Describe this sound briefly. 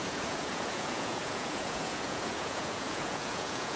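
Mountain stream rushing over rocks and small rapids, a steady, even roar of water.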